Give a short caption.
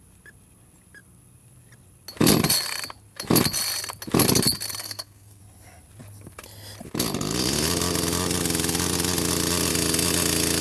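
Echo CS-310 chainsaw's small two-stroke engine being cold-started on choke.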